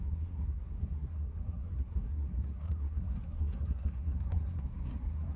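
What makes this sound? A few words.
car engine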